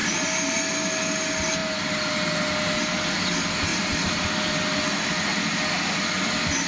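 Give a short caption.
Caramba wet-and-dry vacuum cleaner switched on.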